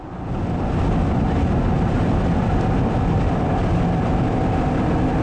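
Engine and road drone of a vehicle driving at speed on a highway, heard from inside the cab. It swells about half a second in, then holds steady.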